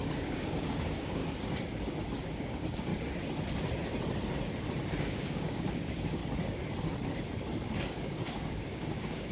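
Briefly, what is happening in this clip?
BCNA covered freight wagons rushing past at speed.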